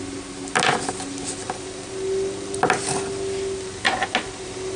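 A few small clicks and taps as polymer clay charms are handled and set down on a tabletop, the loudest about a second in, over a faint steady hum.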